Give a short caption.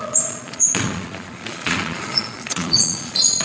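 Basketball bouncing irregularly on a hardwood gym floor.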